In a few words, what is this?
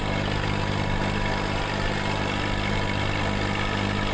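tractor engine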